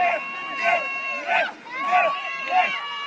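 A tug-of-war team shouting a rhythmic pulling chant, about one shout every two-thirds of a second, with a long steady note held over the chant twice.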